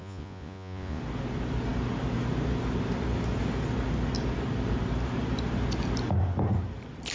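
Steady low hum with an even hiss, broken by a short low vocal sound about six seconds in and a few clicks near the end.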